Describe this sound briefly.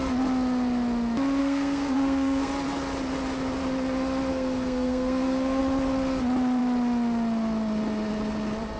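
Suzuki GSR750's inline-four running through a Yoshimura R-11 exhaust under way, the engine note climbing and falling with the throttle, with several sudden drops in pitch.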